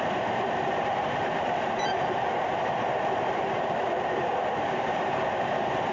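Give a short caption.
Train running at speed through a long rail tunnel, heard from on board: a steady, loud running noise of wheels on rails.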